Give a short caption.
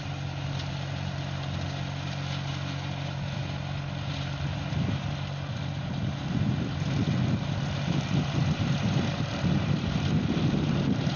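Ferrari Cobram 65 RS compact tractor's engine running steadily while it drives a rear slasher mower through long grass.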